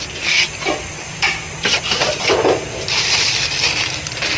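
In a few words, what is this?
handling noise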